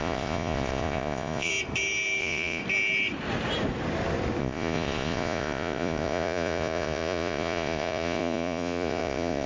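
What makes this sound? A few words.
vehicle horn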